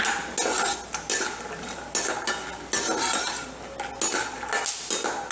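Slotted metal spatula stirring almonds and cashews in hot ghee in a kadhai, scraping and clicking irregularly against the pan several times a second, over a light sizzle of frying.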